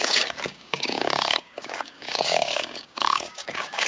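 A metal spoon scraping and stirring dry ground spice mix against the sides of a stainless steel bowl, in a string of rough, grating strokes.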